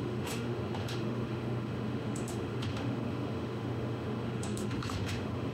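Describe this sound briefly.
Computer keyboard keystrokes and mouse clicks.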